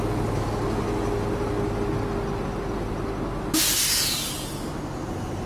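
A vehicle engine running with a steady hum. About three and a half seconds in comes a sudden loud hiss, the loudest thing here, which fades away within about a second.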